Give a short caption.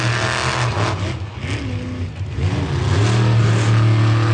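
Loud vehicle engines revving over a deep, steady engine note, with the pitch rising and falling several times.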